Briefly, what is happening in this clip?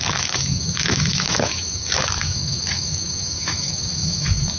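Footsteps crunching and rustling through dry leaves and undergrowth.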